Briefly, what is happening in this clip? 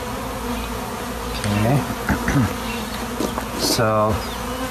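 Honeybees buzzing steadily in a steady hum around an open top bar hive as a new package colony is installed.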